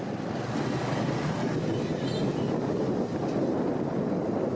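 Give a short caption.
Wind rushing over the microphone of a moving motorbike, with the bike's engine and road noise underneath as a steady, loud rumble.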